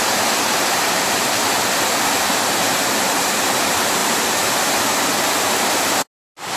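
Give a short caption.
Waterfall water rushing steadily as it slides down a broad sloping rock slab into a pool.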